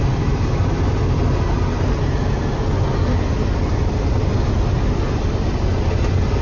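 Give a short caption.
Semi truck's diesel engine running with road noise, a steady low rumble.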